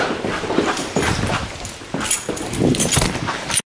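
Indistinct voices with a few knocks and handling noises, cutting off abruptly just before the end.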